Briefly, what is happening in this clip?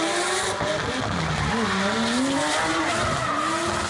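Drift car engines revving hard, pitch swinging up and down with the throttle, over the screech of tyres sliding sideways.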